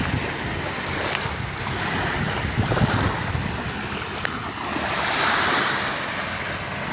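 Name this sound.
ocean waves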